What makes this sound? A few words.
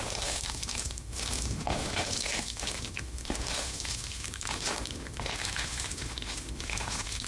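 noodle stirring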